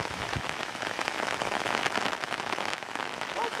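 Heavy rain falling steadily, a dense hiss full of separate drop hits. A woman's voice starts near the end.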